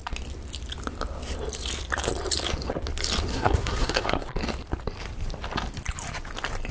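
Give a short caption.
Close-miked chewing and crunching of boneless Korean fried chicken topped with shredded green onions, with repeated bites throughout.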